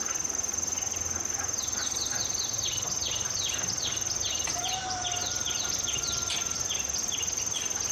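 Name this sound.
insect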